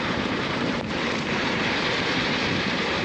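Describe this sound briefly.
Wind rushing over the camera microphone and tyres rolling on a forest track as a mountain bike is ridden along, a loud, steady rushing noise that sets in abruptly.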